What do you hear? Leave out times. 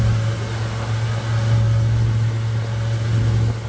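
Suzuki 150 hp four-stroke outboard motor running steadily at speed under the load of towing a banana boat, with water rushing in the wake and wind on the microphone.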